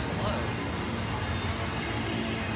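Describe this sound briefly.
Double-stack intermodal freight train rolling past, its well cars' steel wheels rumbling and clicking over the rail joints. The sound slowly fades as the last car goes by.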